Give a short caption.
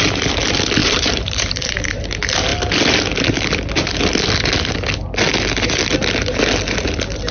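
Thin clear plastic bead bag crinkling and crackling as fingers pinch and pull at it to tear it open.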